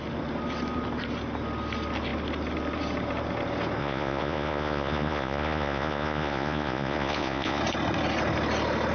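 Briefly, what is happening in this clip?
Large diesel engine of a Volvo L220F wheel loader, a six-cylinder diesel, idling steadily with a low even hum.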